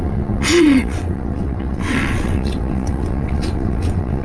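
A person eating ice cream with a spoonful in her mouth: a short breathy vocal gasp falling in pitch about half a second in, then a softer breath, over a steady low hum.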